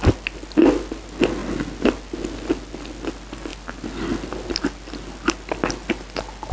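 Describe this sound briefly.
Close-miked wet, crunchy chewing of a white dessert soaked in cream.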